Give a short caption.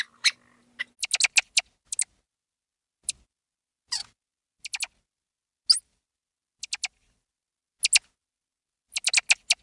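Mouse squeaking: brief, sharp, high squeaks, singly and in quick runs of two to four, spaced irregularly with short silences between.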